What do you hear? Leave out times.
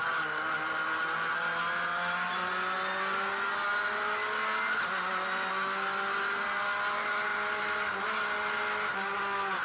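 Race car engine heard loud from inside the cockpit at high revs.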